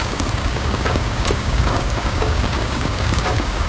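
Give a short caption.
Steady rain falling.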